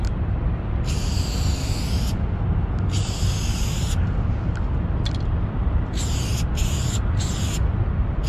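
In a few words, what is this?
spray can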